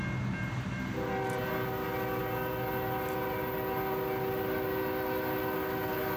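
Norfolk Southern freight locomotive's air horn sounding one long steady chord, starting about half a second in and held on, over the low rumble of the approaching train.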